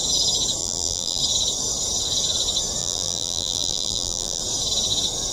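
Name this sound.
insects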